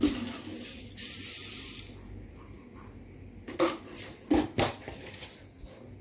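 Salt poured over chicken wings in a steel bowl, a grainy hiss lasting about two seconds. Three sharp knocks follow about three and a half seconds in.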